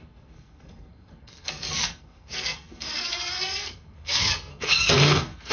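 Cordless drill driving screws through plywood subfloor sheathing into a joist. The motor runs in a series of short bursts starting about one and a half seconds in, with one steadier run of about a second in the middle.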